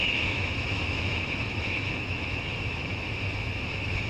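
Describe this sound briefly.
Wind rushing over the action camera's microphone, mixed with water hissing and slapping under a kiteboard riding at speed.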